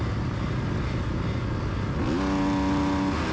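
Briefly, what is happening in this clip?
Motocross bike engines running loudly, heard close up.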